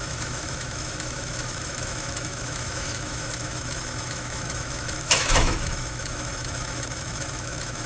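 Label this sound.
hum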